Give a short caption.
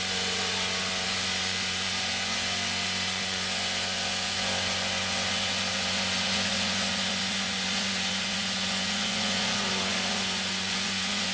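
Historic racing sports car engine heard from inside the open cockpit, running at steady, unchanging revs while cruising at about 50 mph, with a constant rush of wind and road noise over it.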